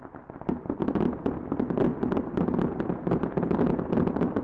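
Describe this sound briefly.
Fireworks starmine, a rapid-fire barrage of shells launched and bursting together. It starts softly.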